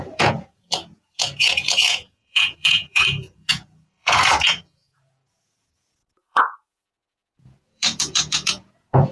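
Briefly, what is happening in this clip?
Plastic and wooden toy fruit pieces being cut with a wooden toy knife, pulled apart and handled on a wooden cutting board: a string of short clacks, knocks and rattles, with a few longer scraping stretches and silent gaps between them.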